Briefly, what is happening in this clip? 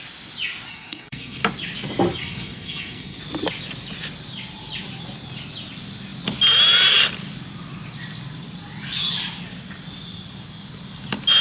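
Woodworking.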